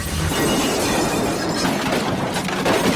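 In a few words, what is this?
crashing noise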